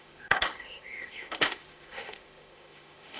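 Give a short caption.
Steel hammer knocking 10 mm wooden dowels into snug 10 mm holes drilled in marine plywood. The sharp knocks come singly or in quick runs of two to four, with pauses between.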